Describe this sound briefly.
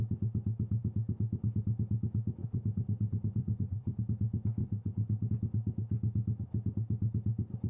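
Modenas MR1 motorcycle's cold carburetted engine idling steadily through an aftermarket EPOWER Black Cobra exhaust while it warms up, a fast, even train of exhaust pulses with no revs.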